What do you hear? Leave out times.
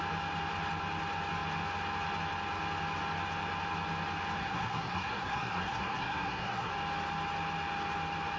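Harrison metal lathe running steadily under power, its headstock giving a constant low hum with a steady high whine over it.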